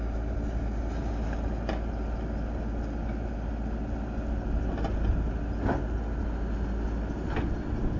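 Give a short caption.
Diesel engine of a JCB 3DX backhoe loader running steadily as it digs and loads manure, with a few short sharp knocks now and then.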